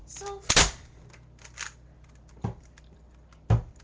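A plastic Rubik's cube being handled and turned, with small clicks. There is one loud sharp knock about a second in and two more knocks later.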